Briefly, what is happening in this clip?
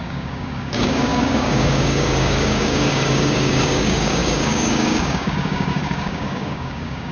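Wood-Mizer LX55 portable band sawmill running. The engine hums steadily throughout.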